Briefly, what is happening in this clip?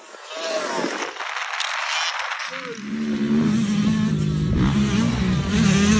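Motocross dirt-bike engines revving up and down as riders accelerate along the track and over jumps, the pitch rising and falling.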